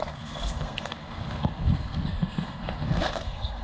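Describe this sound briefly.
A football place kick.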